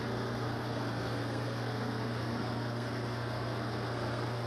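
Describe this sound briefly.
Wood-Mizer LT15 bandsaw mill running steadily under load, its engine and band blade sawing lengthwise through a pine log as the head feeds along the track.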